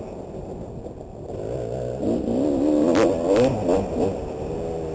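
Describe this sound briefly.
Dirt bike engine being ridden hard, revving up and dropping back over and over as the throttle is worked.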